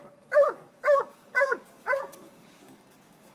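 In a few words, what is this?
dog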